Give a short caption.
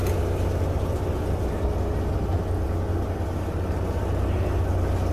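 Fishing boat's engine running steadily, a low, even drone.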